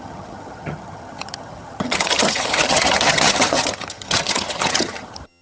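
Plastic bag of potting soil crinkling and rustling as it is tipped and soil is poured out into a plastic seed tray, starting about one and a half seconds in, lasting about three seconds and cutting off abruptly near the end.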